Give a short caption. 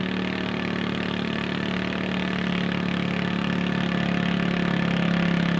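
Garden pulling tractor's engine running hard under load as it drags a weight-transfer sled down the track, one steady engine note growing steadily louder as it comes closer.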